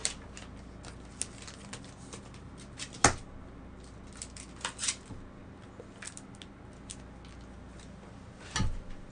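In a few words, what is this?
handling noise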